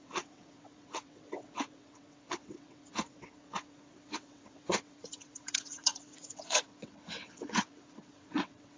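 Someone chewing a bite of panko-breaded fried chicken cutlet: sharp, irregular crunches of the crisp crust, one or two a second, coming thicker about five and a half seconds in.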